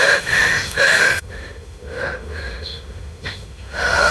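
A young woman gasping and whimpering in distress, loud for about a second and a half and then dropping away. Near the end comes a short pained whimper.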